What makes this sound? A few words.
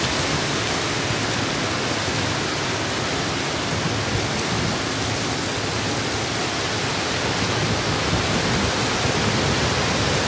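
wind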